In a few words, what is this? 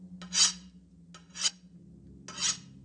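knife sharpening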